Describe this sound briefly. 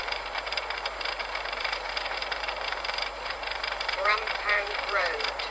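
Steady road and wind noise inside a moving car, an even hiss throughout.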